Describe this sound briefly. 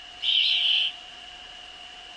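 Eurasian eagle-owl chicks' begging calls.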